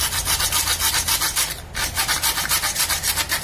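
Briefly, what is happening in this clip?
Small homemade hand saw cutting through thick PVC pipe: quick back-and-forth rasping strokes, broken by a few short pauses.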